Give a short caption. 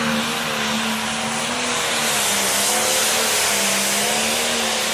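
Diesel pulling tractor's engine running flat out under load as it drags a weight-transfer sled, belching black smoke.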